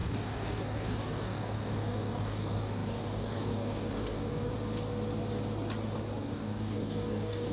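Steady low mechanical hum under a constant hiss, like a motor running, with a few faint clicks and a thin faint tone that comes in about halfway through.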